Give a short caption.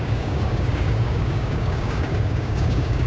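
Intermodal freight train's loaded well cars rolling past close by: a steady rumble and clatter of steel wheels on the rails.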